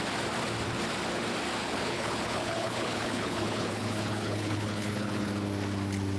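A small single-engine propeller plane climbing out low just after takeoff. Its propeller drone grows stronger over the second half, over a steady rush of wind and boat noise.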